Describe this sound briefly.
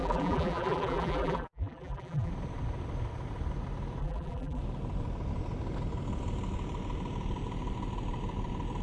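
Vehicle engine running steadily at idle, with a constant high whine over a rough low rumble.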